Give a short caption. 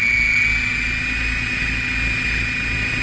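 RC helicopter's motor and rotor whine heard from a camera mounted on the helicopter.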